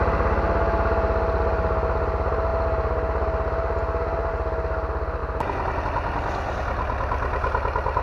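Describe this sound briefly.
T-25 tractor's two-cylinder air-cooled D-21 diesel running steadily under load while pulling a plow through the soil.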